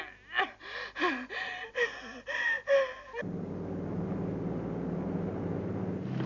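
A woman gasping and moaning in pain in several short pitched cries. About three and a half seconds in, this cuts off and gives way to the steady drone of a twin piston-engined propeller airliner in flight.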